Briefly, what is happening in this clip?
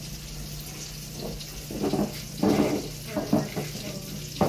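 Hands squishing raw fish chunks through a wet mayonnaise coating in a glass bowl and pressing them into panko crumbs.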